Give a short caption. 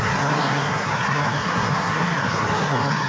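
Steady din of workshop machinery running: a continuous low hum with a rushing noise over it, with no distinct strokes.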